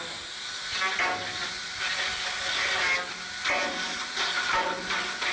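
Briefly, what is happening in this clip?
Handheld power saw running and cutting through fibrous insulation packed against steel plating, its motor pitch rising and falling with the load.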